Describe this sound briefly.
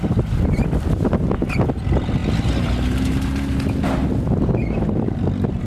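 A car driving over rough gravel and stones: a continuous low rumble with irregular knocks and cracks, and wind noise on the microphone.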